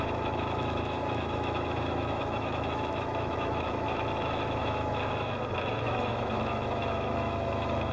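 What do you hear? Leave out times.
Vehicle engine running steadily while driving slowly along a dirt trail.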